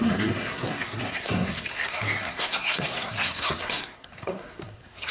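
A metal spoon stirring dry rice flour into beaten egg in a stainless-steel bowl, in repeated scraping, brushing strokes a little more often than once a second. This is the mixing of murukku dough.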